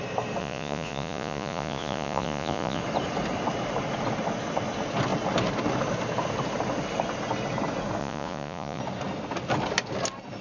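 Golf cart running along a paved cart path, heard from aboard: a steady rough running noise with constant light rattling, and a few sharp knocks near the end.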